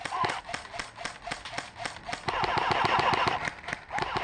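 Airsoft guns firing in rapid full-auto bursts: a fast, even run of sharp clicks that gets denser and louder about two seconds in.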